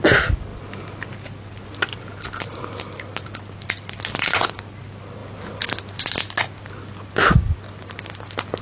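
Crinkly plastic wrapper of a large sour lollipop crackling and tearing in several short bursts, with faint clicks between.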